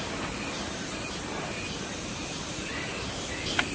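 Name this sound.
engine parts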